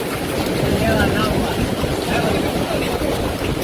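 Wind buffeting the microphone over the wash of surf at the shoreline, with faint voices in the background.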